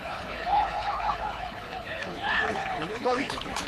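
Several voices shouting calls across an open rugby field during play, overlapping and rising and falling in pitch. There are a few sharp clicks near the end.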